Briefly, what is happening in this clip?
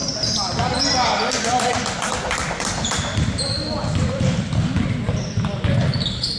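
Basketball game sounds in a gym: a basketball bouncing on the hardwood floor, sneakers squeaking and indistinct voices of players and spectators, all echoing in the large hall.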